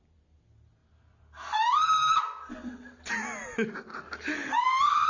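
A man screaming in a very high falsetto to show how high his voice can go. There are two loud screams, each sliding up and then held at the top, about one and a half and four and a half seconds in, with falling shrieks between them.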